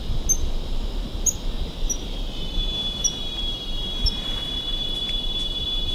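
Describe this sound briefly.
Black-fronted titi monkey alarm sequence to an aerial predator on the ground.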